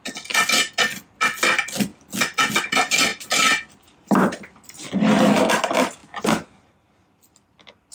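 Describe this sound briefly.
A hand tool scraping and clicking against the inside of a thin bonsai pot as a root-bound black pine is pried loose. It comes as quick runs of sharp clinks with a ringing tone from the pot.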